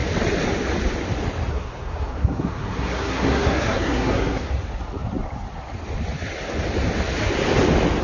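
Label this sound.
sea waves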